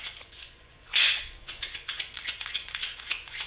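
A deck of cards being shuffled by hand: one loud riffling swish about a second in, then a steady run of quick, soft card clicks.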